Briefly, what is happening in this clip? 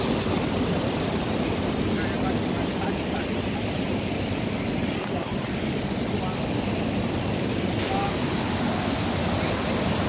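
Steady rush of a shallow stream's water flowing over low stone weirs, with voices of people nearby.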